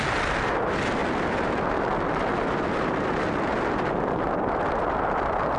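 Steady wind noise buffeting the microphone of a camera carried on a paraglider in flight, from the airflow of the glider's forward speed.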